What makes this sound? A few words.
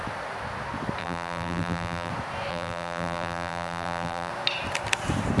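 baseball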